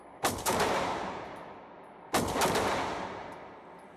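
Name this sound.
pistol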